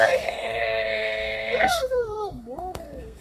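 A young boy wailing: one long held cry that jumps up at the start, stays on one pitch for about two seconds, then wavers and falls away.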